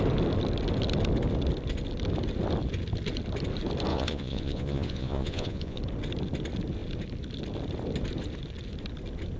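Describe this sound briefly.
Heavy wind buffeting on the microphone of a camera carried on a fast-moving dog rig, over the rumble and rattle of the rig running along a dirt track behind a husky team.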